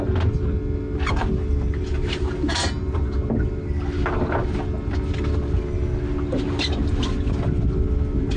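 Boat engine running steadily at trolling speed, with several short, sharp knocks.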